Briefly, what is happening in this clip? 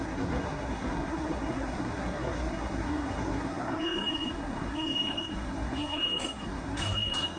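Brookville Liberty streetcar heard from inside: a steady hum while it stands with its doors open.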